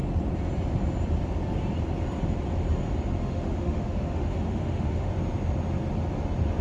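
Steady engine and road-noise drone inside a truck cab cruising at highway speed, deep and even, with a faint steady hum above it.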